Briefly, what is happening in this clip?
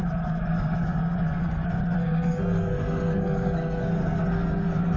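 Helicopter in flight heard through a GoPro mounted on its nose: a steady drone of engine and rotor with rushing air, unchanging throughout.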